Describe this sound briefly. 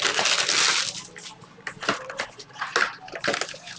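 Plastic wrapping on baseball card boxes and packs crinkling and crackling in irregular bursts as they are handled and unwrapped by hand.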